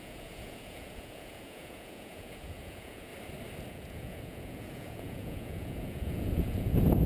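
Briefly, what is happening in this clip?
Wind rushing over an action camera's microphone while skiing downhill, mixed with skis sliding over packed snow.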